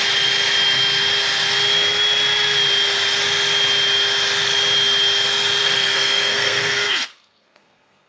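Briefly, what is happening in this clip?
Cordless drill drilling into a boat's hull at a pilot hole for a through-hull fitting.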